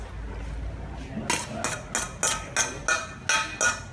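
A metal spoon knocking and clinking against a metal bowl, about three sharp taps a second starting about one and a half seconds in, as sugared fruit pulp is scraped out onto a plate.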